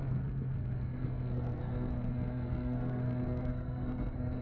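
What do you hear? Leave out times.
Motorcycle engine heard from on board while riding: a steady engine note.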